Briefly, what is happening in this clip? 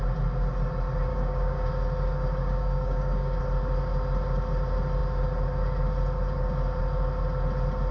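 Motor grader's diesel engine running steadily under load, heard from inside the cab as an even drone with a constant hum.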